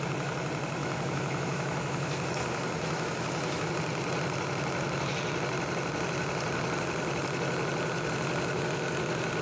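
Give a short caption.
Hand-built Graham TVR1A twin-cylinder vertical model steam engine running steadily on steam at a fast, even beat, on its first steam run.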